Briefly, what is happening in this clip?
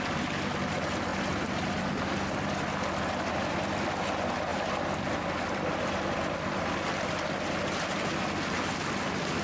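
Water rushing and churning past a Westsail 32 sailboat's stern and rudder at about 5 knots.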